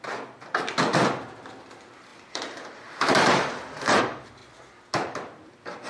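Handling noise: a series of short scraping and rustling sounds as the wooden router template is pulled off the aluminium wing skin. The loudest come a little after the middle.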